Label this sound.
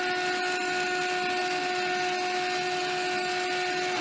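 CNC router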